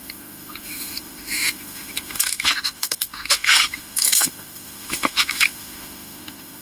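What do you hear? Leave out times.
Wooden mallet striking a steel chisel into a thick wooden disc.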